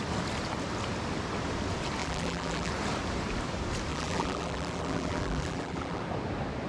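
Rushing white-water river around a raft: a steady wash of water noise with scattered short splashes.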